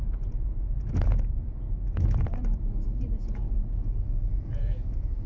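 Steady low road and engine rumble inside a car moving at highway speed, with a few brief sharp knocks about a second and a half and two and a half seconds in.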